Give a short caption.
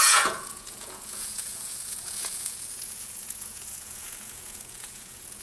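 Salmon fillets and asparagus sizzling on a Blackstone flat-top griddle, with a metal spatula scraping across the steel griddle top in short strokes as the food is lifted off.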